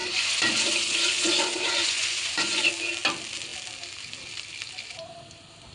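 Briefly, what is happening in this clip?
Stir-frying in a wok: fish balls and fish cake sizzling in oil and chilli paste while a metal spatula scrapes and clacks against the pan.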